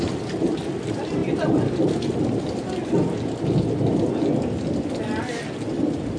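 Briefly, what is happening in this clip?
Thunderstorm.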